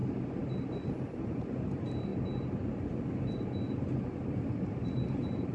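Split air conditioner's indoor unit beeping to acknowledge remote commands: four short high double beeps, about one every second and a half. Each beep is a button press received as the set temperature steps up, showing the remote is working again.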